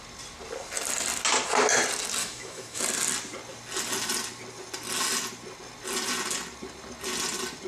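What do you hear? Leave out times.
Wine tasting by mouth.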